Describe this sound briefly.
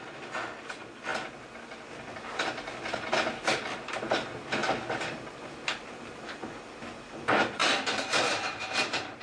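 Close-up handling noises: irregular rubbing, scraping and clicking as hands work the float cord and plastic fittings at the tank lid.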